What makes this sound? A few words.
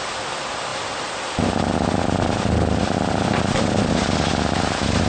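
cat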